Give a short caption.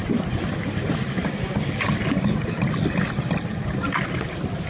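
Sounds aboard a river boat under way: a steady hiss with scattered knocks and clicks.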